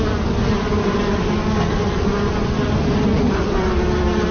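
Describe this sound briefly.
A swarm of bees buzzing as they forage on maize tassels: a steady wingbeat hum whose pitch wavers up and down as individual bees fly close and away.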